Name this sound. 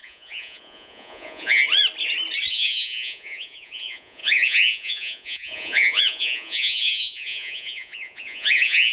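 cockatiel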